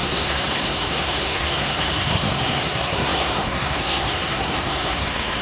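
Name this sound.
sawmill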